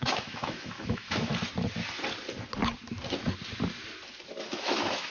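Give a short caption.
Footsteps crunching irregularly over loose rubble and stones.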